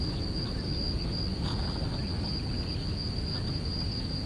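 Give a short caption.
Insects trilling in one steady high-pitched drone, with a low rumbling noise underneath and a couple of faint soft clicks.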